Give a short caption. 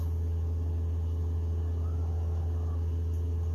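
A steady low hum.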